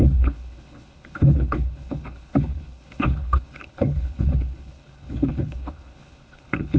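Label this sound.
water splashing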